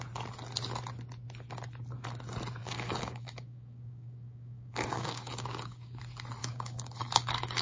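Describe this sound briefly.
Crinkling and rustling of a small plastic zip-lock bag being handled and opened.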